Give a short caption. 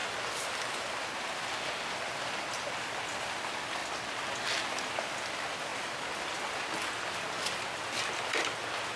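Cut-open lithium polymer (LiPo) pouch cell fizzing under 50% nitric acid: a steady hiss with scattered crackles and pops.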